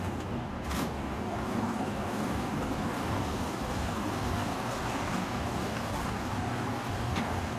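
Steady rumble of toy electric trains running on metal track, with a sharp click about a second in and another near the end.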